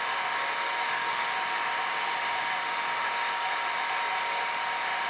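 Heat gun running steadily, blowing hot air: a rush of air with a steady high whine. A brief click near the end.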